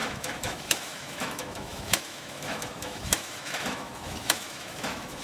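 Sledgehammer striking the metal body of a burned-out car, six sharp blows at a steady pace of about one every second and a quarter.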